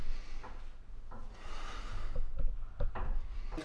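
A person working through pull-ups on a power-rack bar: two rushes of air about a second long, one near the start and one around the middle, with small knocks and rubbing from hands on the bar and the rack.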